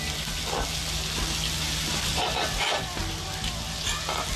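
Hamburger steak patties frying in butter and beef fat in a cast iron pot, a steady sizzle. A metal spatula scrapes and knocks against the pot a few times while turning a patty, loudest about two and a half to three seconds in.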